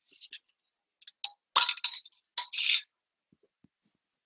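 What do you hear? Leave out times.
Kitchen utensils and dishes clinking and clattering as they are handled on a counter: a run of short, sharp clinks in irregular bunches, with pauses between.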